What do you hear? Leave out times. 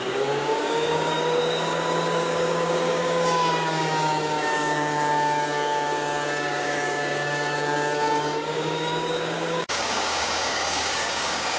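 Benchtop thickness planer running with a whining hum as a wenge board is fed through, its pitch sagging slightly under the cut.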